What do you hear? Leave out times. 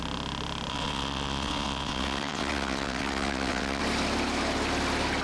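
Small fibreglass cruiser's motor running steadily under way, with a water-like hiss.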